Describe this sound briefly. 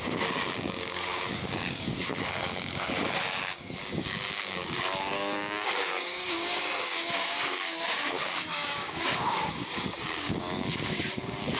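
Align T-Rex 470LM electric RC helicopter flying 3D aerobatics: a high motor whine that wavers in pitch with load, over the whoosh of the rotor blades, with sweeps rising and falling as it manoeuvres.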